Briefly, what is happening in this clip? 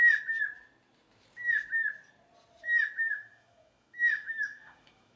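Stork-billed kingfisher calling.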